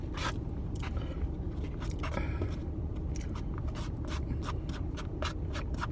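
A utensil scraping and clicking in a takeout food container, a string of short sharp scrapes and ticks, over a steady low rumble.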